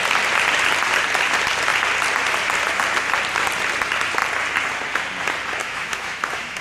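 Audience applause, many hands clapping, fading away steadily as it goes.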